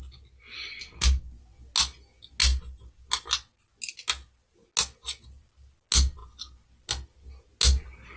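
Sharp, irregular clicks and knocks of the plastic housing of an opened GHD SS4 hair straightener being handled and pressed on a bench mat, with faint rustling between them.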